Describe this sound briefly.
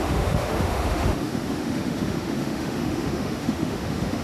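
Steady rushing of a rain-swollen river pouring over a low weir.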